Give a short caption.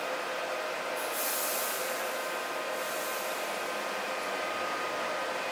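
Electric light-rail trains in a station: a steady rumble with several whining tones from the trains' running gear and traction equipment.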